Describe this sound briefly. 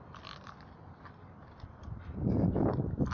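Rustling, scraping handling noise and wind rumble on a phone's microphone held close to the face.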